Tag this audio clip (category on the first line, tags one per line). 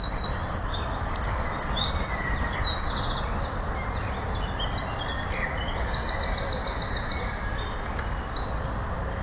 Soundscapes > Nature
alice-holt-forest
phenological-recording
field-recording
meadow
soundscape
nature
natural-soundscape
raspberry-pi